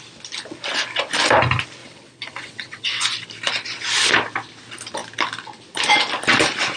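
A large hardcover picture book being handled and its page turned, with paper rustling and metal bangles on the wrist clinking, in irregular bursts. The loudest is a knock about a second in.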